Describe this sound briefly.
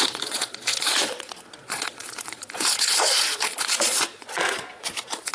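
Foil trading-card pack wrappers crinkling and tearing as packs are ripped open by hand, in repeated bursts with short pauses between packs.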